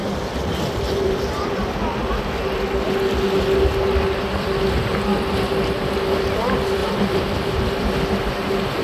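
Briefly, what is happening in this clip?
A tugboat's engine running steadily underway, a continuous drone with a steady low hum, mixed with wind and water rush.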